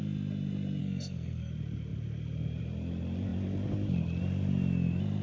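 Bajaj Dominar 400's single-cylinder engine pulling the bike along at part throttle. Its note drops as the throttle eases about a second in, then holds steady and lifts slightly near the end.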